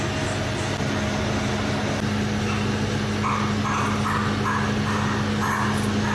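A steady low mechanical hum, with a run of short repeated calls starting a little under halfway through, about two or three a second.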